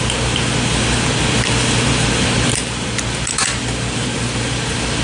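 A handful of light, sharp clicks, two of them close together about three and a half seconds in, as the parts of a two-stroke cylinder's power valve mechanism are moved by hand. They sit over a steady low background hum.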